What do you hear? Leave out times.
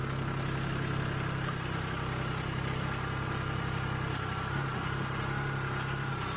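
Kubota B2261 compact tractor's three-cylinder diesel engine running steadily under load while the front loader digs.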